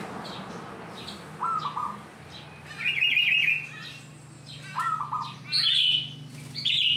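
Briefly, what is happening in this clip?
Caged zebra dove (perkutut) cooing in short phrases of quick staccato notes.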